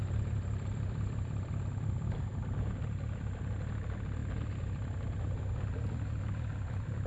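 Small boat's engine running steadily, a low drone, as the boat moves along a creek.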